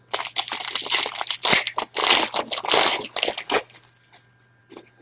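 Wrapper of a Score football card pack crinkling and tearing open: a dense run of rustling for about four seconds, with one sharp snap near the middle, then a few light ticks.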